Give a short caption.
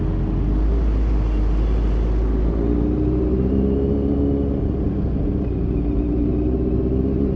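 Motorcycle engine running steadily while riding, its note wavering and drifting gently up and down, over a heavy low rumble.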